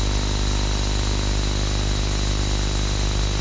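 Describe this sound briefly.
Steady electrical hum with a faint high whine over hiss, unchanging throughout: the noise floor of a silent film transfer, with no sound from the scene itself.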